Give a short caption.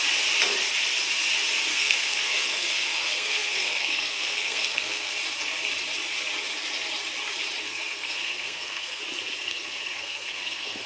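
Freshly added chopped tomatoes with green chillies and cumin sizzling in hot oil in a kadai, stirred with a ladle.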